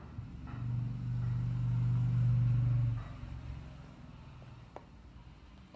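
Motor vehicle engine passing by: a low, steady hum that swells about half a second in, holds for a couple of seconds, then fades. Faint handling clicks, and a sharp click near the end.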